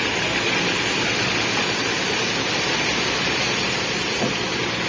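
Farm tractor engine running steadily as it tows a wooden fishing boat up the beach on a rope, under a steady rushing noise. One short knock comes a little before the end.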